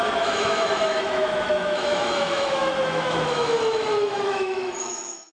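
Hankyu 8000 series electric train pulling into an underground station platform as it brakes. Over the running noise, its drive whine falls steadily in pitch as it slows. The sound fades out near the end.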